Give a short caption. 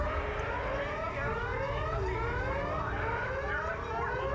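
Theme-park ride alarm siren sounding a fast, repeating rising whoop in several overlapping layers, over a steady low rumble. It is the staged emergency alarm that signals the ride's scripted malfunction.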